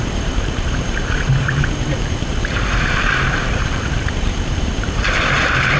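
Swimming-pool water lapping and splashing. The splashing grows about two and a half seconds in, and again louder near the end, as someone moves through the water.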